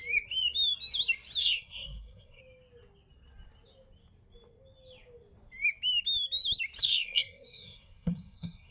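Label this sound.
magpie-robin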